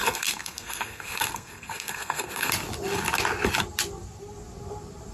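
Clear plastic candy wrapper crinkling in the hands, a run of small crackles that stops about three and a half seconds in.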